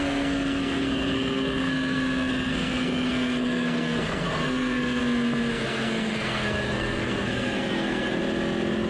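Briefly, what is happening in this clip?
2007 Yamaha R6's inline-four engine running hard on track.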